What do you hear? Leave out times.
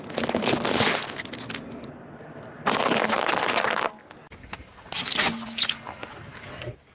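A car tyre rolling over and crushing crunchy and soft things (a sealed snack bag, lettuce leaves, dry pasta) in a string of separate crunching and crackling bursts, about ten in all, each cut off sharply.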